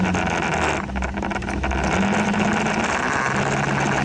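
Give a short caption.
Motor scooter engine running while riding, its pitch rising and falling again and again with the throttle.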